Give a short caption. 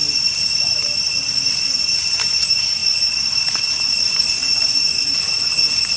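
Insects droning steadily in a continuous high-pitched chorus.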